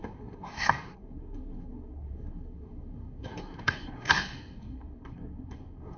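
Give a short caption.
Metal hand tools, Allen keys, snips and a scraper, being set one by one into the slots of a 3D-printed PLA tool holder: scattered clicks and clinks.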